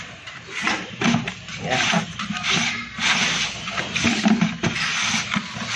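Plastic lid being pressed and worked down onto a plastic drum to seal it tight: plastic rubbing and creaking, with a few sharp clicks about a second in.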